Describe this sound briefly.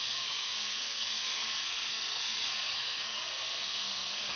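Stick-welding arc hissing steadily as the electrode burns along a vertical capping pass on steel.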